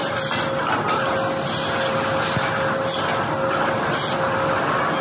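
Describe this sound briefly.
Factory machinery running.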